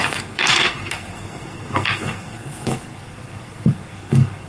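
Tarot cards being handled: a few brushing, rustling sounds as the deck is squared and cut, then two short knocks near the end as the card piles are set down on the table.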